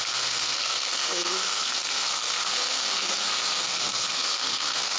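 Rice-flour-coated bombil (Bombay duck) pieces deep-frying in hot oil: a steady sizzle with fine crackling.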